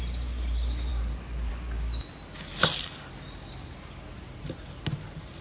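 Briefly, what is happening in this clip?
Chef's knife slicing an onion on a thick wooden cutting board.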